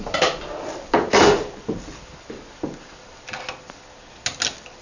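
Cookware and utensils being handled: a run of scattered knocks and clunks, the loudest about one and a half seconds in, thinning out toward the end.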